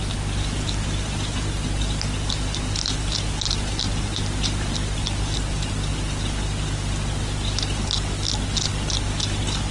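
European hedgehog crunching dry food pellets, in two runs of quick, sharp bites: one starting about two seconds in, the other about eight seconds in. A steady low hum runs underneath.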